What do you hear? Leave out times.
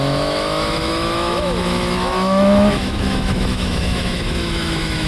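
Triumph motorcycle engine heard from the saddle, revving up through the gears: its pitch climbs, drops at each shift and climbs again.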